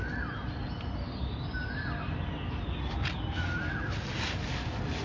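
A bird calling in the background: three short identical calls about two seconds apart, over a steady low rumble.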